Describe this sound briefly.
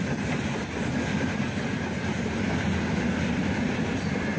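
3ES5K Ermak electric locomotive passing close by with a short freight train.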